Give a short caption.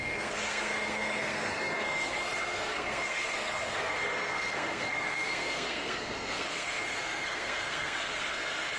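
Electric air blower running steadily, blowing into the opened printer: a loud rush of air with a high motor whine.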